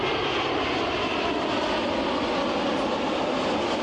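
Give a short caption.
Boeing 787-8 jet airliner on landing approach passing low overhead.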